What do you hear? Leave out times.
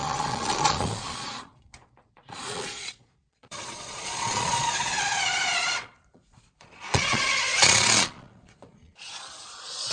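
Cordless 18-volt drill driving roof screws through corrugated steel roof sheeting, in several separate runs with abrupt breaks between them. In one run the motor's pitch falls steadily as the screw bites in.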